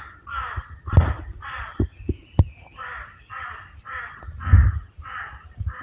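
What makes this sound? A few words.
crow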